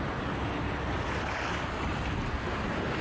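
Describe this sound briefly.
Water splashing and sloshing, with wind buffeting the microphone; a few louder splashes rise out of the steady rush at irregular intervals.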